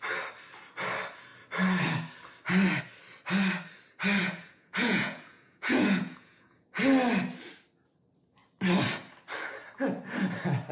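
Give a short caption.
A man gasping and sobbing in an emotional release.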